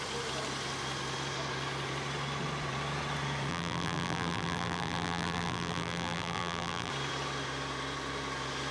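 Honda GL1800 Gold Wing's flat-six engine idling steadily.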